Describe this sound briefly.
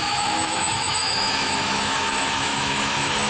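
Electric motors of a homemade RC lawn mower built on an old electric wheelchair, running with a buzzing whine whose pitch wavers.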